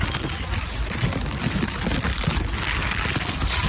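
Thin plastic bag crinkling and rustling right against the microphone, in irregular crackles, with a louder rustle near the end.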